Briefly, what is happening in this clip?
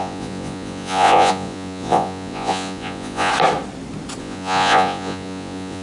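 Chef's knife cutting yellow potatoes into cubes on a plastic cutting board.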